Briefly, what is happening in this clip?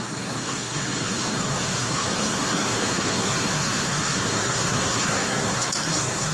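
A steady outdoor background hiss, broken by a few brief high squeaks from baby long-tailed macaques.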